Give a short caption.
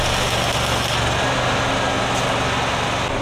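Stick welding arc crackling as tack welds are laid on zinc-plated steel.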